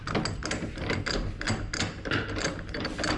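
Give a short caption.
Metal hose fittings and hand tools being handled: a run of clinks and knocks, with several louder knocks, over a steady low hum.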